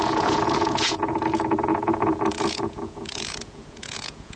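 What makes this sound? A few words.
ratchet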